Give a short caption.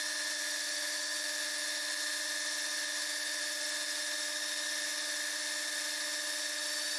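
Metal lathe running, turning aluminium bar stock, with a steady motor and gear whine.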